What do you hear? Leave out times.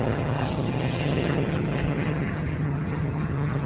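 Formation flypast of an Avro Lancaster with a Tornado GR4 and an F-35 Lightning: the mixed drone of the Lancaster's four piston engines and the jets' engines.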